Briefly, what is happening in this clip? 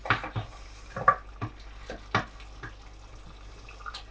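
Hake pieces simmering in tomato sauce in a stainless steel pot, with bubbling and scattered knocks and scrapes of a wooden spoon against the pot as the fish is turned over.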